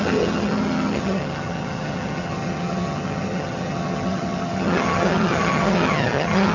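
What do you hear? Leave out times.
A Ford Escort rally car's engine heard from inside the cabin.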